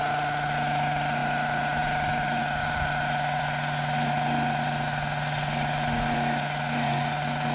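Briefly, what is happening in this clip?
String trimmer's small engine running steadily, holding one even pitch as it cuts grass along a fence line.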